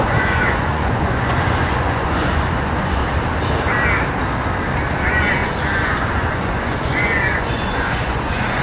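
Crows cawing, single harsh calls every few seconds, over a steady hum of road traffic.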